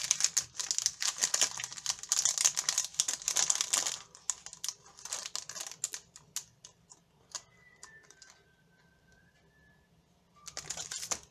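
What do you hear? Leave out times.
Plastic film candy wrappers crinkling as they are handled: a long dense run of crackling.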